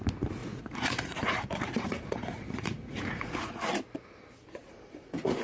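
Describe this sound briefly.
Packing tape being torn and peeled off a small cardboard box, with cardboard rustling and scraping under the hands.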